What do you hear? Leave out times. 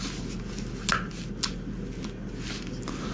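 Rubber anti-vibration mounting pins of a Noctua fan being pulled through the holes of a plastic fan shroud: faint rubbing and handling.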